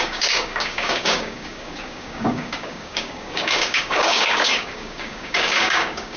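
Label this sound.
handling noise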